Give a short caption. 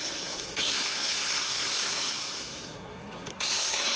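Hand-held power valve seat grinder spinning its stone in the valve seats of a diesel cylinder head: a high grinding whine in several runs with short pauses between them.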